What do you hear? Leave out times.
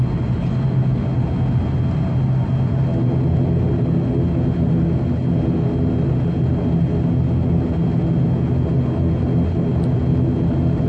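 Steady drone of the ATR72-600's Pratt & Whitney PW127M turboprop engine and propeller, heard from inside the cabin while the aircraft taxis.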